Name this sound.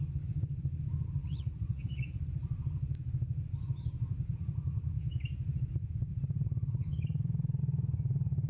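motor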